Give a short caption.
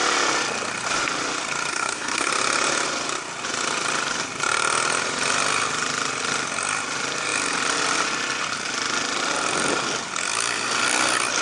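Off-road dirt bike engines running on a trail, the revs rising and falling again and again as the bikes accelerate and ease off.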